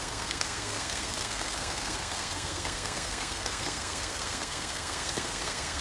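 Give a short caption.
Steady rainfall.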